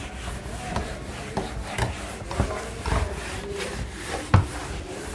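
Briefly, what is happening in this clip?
A whiteboard being wiped clean with a hand-held duster in steady rubbing strokes, with a few sharp knocks in between.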